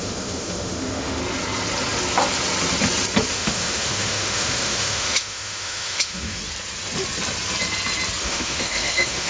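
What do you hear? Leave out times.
Onions and mushrooms sizzling in a hot frying pan.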